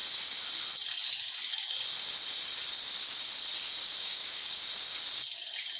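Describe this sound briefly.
Angle grinder with an abrasive disc grinding a small round metal part: a steady, loud, high-pitched hiss with a faint whine.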